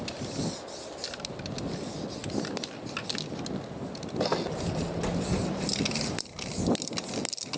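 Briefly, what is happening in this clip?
Spray paint cans hissing in short bursts, mixed with sharp clicks and knocks of cans and stencil sheets being handled on the ground.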